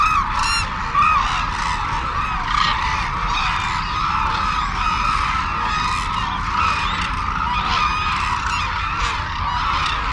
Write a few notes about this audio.
Arasaki Crane Centre ... Izumi ... calls and flight calls from white naped cranes and hooded cranes ... cold windy sunny ... Telinga ProDAT 5 to Sony minidisk ... background noise ... wheezing whistles from young birds ...